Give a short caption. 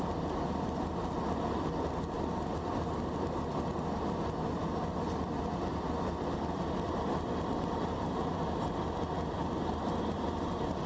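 Steady cabin noise of an Airbus A320 climbing: the drone of its CFM56 turbofan engines at climb thrust mixed with the rush of air past the fuselage, a constant low rumble that does not change.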